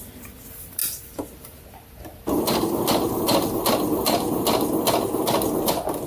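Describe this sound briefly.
Electric home sewing machine stitching a seam in bursts.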